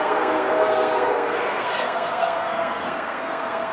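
Distant CSX freight locomotive's multi-chime air horn sounding a chord of several steady notes, cutting off about one and a half seconds in, with one fainter note lingering briefly after.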